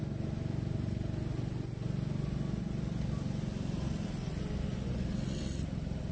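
Small motorcycle engines running steadily at low riding speed, heard from aboard a moving scooter, with a brief hiss about five and a half seconds in.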